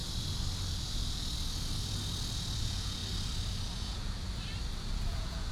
陽明運動公園, Taoyuan Dist. - Walking in the park
Walking in the park, Cicadas, sound of birds, Footsteps, Traffic sound
Taoyuan City, Taiwan, 15 July, 18:50